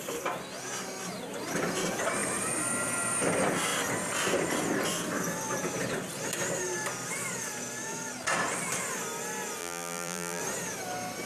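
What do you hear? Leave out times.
Crown stand-up electric reach truck at work.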